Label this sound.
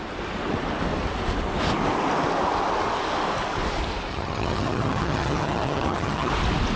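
waves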